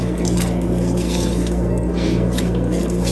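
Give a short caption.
Lime juice dripping from a hand-squeezed lime half into a pot: a few faint separate drips over a steady low hum.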